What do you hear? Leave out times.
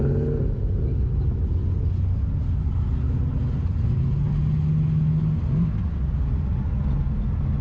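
A procession of classic cars, muscle cars and a motorcycle driving past one after another, their engines running steadily under the whole stretch. Several of them rev up and ease off as they pull away.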